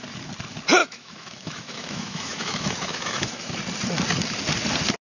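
A sled dog barks once about half a second in, then a team of sled dogs runs on snow with a busy, rhythmic patter of paws that grows louder. The sound cuts off suddenly near the end.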